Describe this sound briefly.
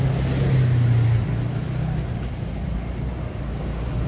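Street traffic noise.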